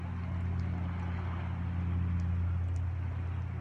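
A distant boat engine humming, low and steady.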